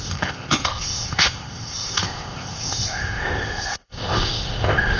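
A few sharp clicks and knocks, the loudest about one and a half seconds in, over faint outdoor background with a thin steady tone; the sound drops out for an instant about four seconds in.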